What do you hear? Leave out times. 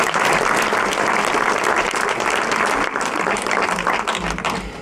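Audience applauding.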